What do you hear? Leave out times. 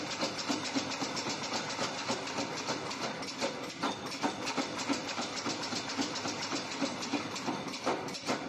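Power hammer beating a glowing Damascus steel billet with fast, steady blows, with a hiss under the strikes.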